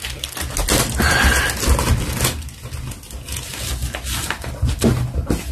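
Packaging rustling and crinkling as a cardboard keyboard box is opened and its inserts are lifted out. There is a sharp click about half a second in, a burst of rustling just after it, and fainter handling after that.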